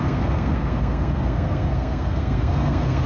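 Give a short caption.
Street traffic rumbling steadily, swelling several times as motorcycles and other small vehicles pass close by.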